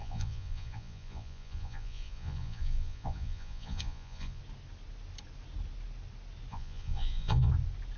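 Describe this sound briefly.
Wind buffeting a small action-camera microphone.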